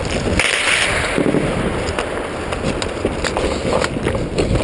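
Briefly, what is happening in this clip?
Close, helmet-mounted sound of a soldier scrambling down a rocky slope: boots scraping and slipping on loose stone and gravel, with kit rattling.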